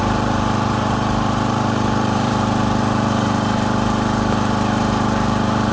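An engine running steadily at one constant speed, a dense unchanging hum.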